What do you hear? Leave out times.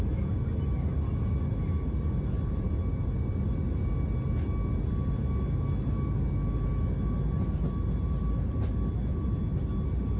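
Cabin noise of a Boeing 737 MAX 8 rolling on the ground, heard from a seat over the wing: its CFM LEAP-1B engine runs with a loud, steady low rumble and a thin, steady whine above it.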